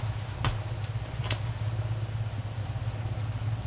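A steady low hum, with two or three soft paper taps and rustles as a black cardstock penguin cutout, fresh with glue, is set down and pressed onto a sheet of white cardstock.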